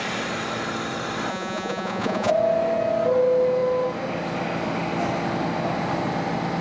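A Pullman Standard R46 subway train standing at the platform with a steady hum. About two and a half seconds in, the two-note door chime sounds, a higher note then a lower one, signalling that the doors are closing, and the doors shut soon after.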